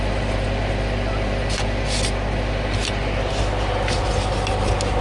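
Sony record player running, a steady motor hum with several light mechanical clicks from its turntable mechanism, a worn part that jams now and then.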